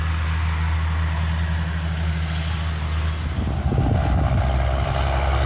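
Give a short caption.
Semi truck diesel engine running steadily as the truck drives along a road.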